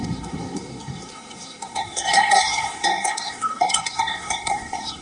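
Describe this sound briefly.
Livestock bells on grazing cattle clinking and clanking irregularly.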